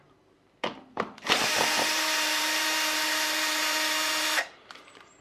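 Cordless drill-driver with an 8 mm socket running steadily for about two and a half seconds in low gear, backing a bolt out of a scooter's variator cover. A couple of short clicks come just before it starts.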